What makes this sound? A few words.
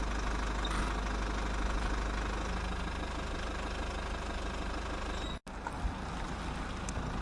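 engine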